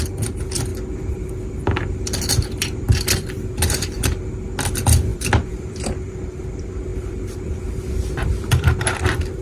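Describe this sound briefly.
Plastic Lego bricks being handled and snapped together: irregular light clicks and clatters of loose pieces.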